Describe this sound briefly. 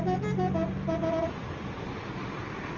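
Bus telolet horn.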